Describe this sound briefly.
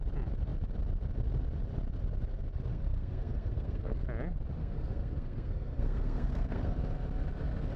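Riding noise from a Kawasaki Versys 650 on the move: wind rushing over the microphone with the parallel-twin engine running steadily underneath.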